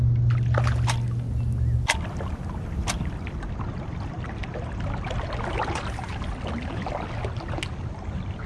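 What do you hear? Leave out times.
Water sloshing and trickling against a kayak's hull.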